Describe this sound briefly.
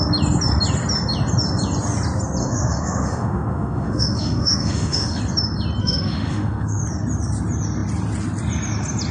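A chorus of small birds chirping in quick, high series, going on throughout with many overlapping calls, over a steady low background rumble.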